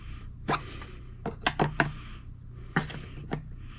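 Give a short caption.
Large flathead screwdriver prying at a stuck Subaru Impreza GC8 windshield washer pump seated in its rubber grommet: irregular clicks and knocks of metal on plastic, with rubbing in between, as the pump refuses to come free.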